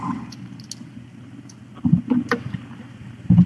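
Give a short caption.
Mother cat and nursing kittens purring faintly and steadily while suckling.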